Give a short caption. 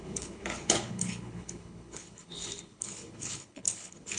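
Drumstick flowers being mixed by hand into thick besan batter in a stainless steel bowl: irregular clicks and scrapes of fingers and batter against the bowl.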